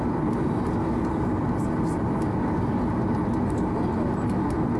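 Inside the cabin of a Boeing 737-800 taxiing: the steady low rumble of its CFM56-7B engines at taxi power.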